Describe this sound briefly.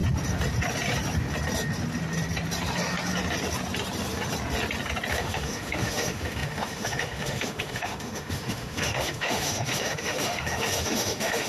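Road traffic passing, with irregular scuffs and clicks from footsteps and handling of the camera while walking.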